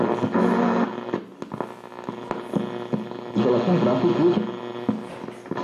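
Vintage Zenith clock radio playing through its small speaker. A broadcast voice cuts in and out between quieter stretches of crackle and clicks, over a steady mains hum.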